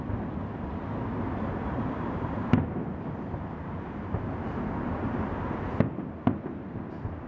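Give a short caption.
Distant aerial fireworks display.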